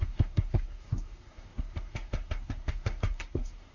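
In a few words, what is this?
ink dauber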